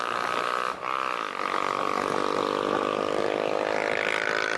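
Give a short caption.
Wind rushing over the camera microphone on a fast bicycle descent.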